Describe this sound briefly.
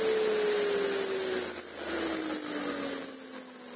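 Jetcat PTH-2 turboshaft engine and rotor drive of an RC turbine helicopter winding down on the ground.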